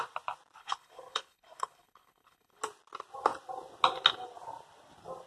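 Clicks and knocks of a hard plastic outboard throttle grip being handled and turned over in the hands, with a few taps as a small wrench is picked up. The loudest clicks come at the very start and about two and a half to four seconds in, then only faint scattered sounds follow.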